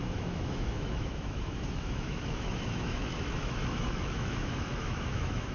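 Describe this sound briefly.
City street traffic: a steady rumble of engines and passing vehicles.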